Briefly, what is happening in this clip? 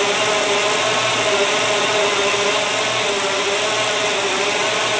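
Newly rebuilt 350 small-block Chevrolet V8 running steadily, its pitch wavering slightly, with the ignition timing set far advanced.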